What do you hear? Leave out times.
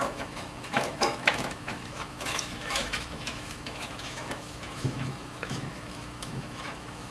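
Hands feeding a fan cable and its connector through a cable-routing hole in a metal computer case.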